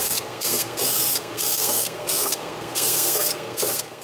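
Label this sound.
spray paint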